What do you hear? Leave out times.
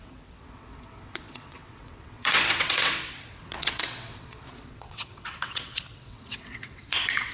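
Slime being stretched and squished by hand, with sticky crackles and pops, and sharp clicks of small plastic slime tubs knocking against a glass bowl. The sounds come at irregular moments.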